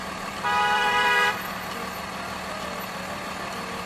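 Car horn sounding once for about a second, over a steady low hum.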